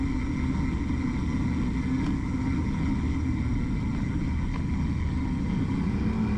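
Steady low rumble of wind and rolling noise on a bicycle-mounted camera as a mountain bike rides along a sidewalk beside a busy road, with road traffic mixed in.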